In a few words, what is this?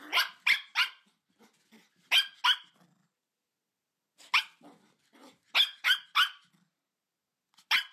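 dog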